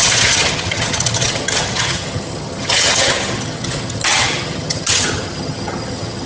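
Clear plastic crinkling and rustling as it is handled, followed by a few sharp clicks about four and five seconds in as parts of the line striper's handlebar are handled.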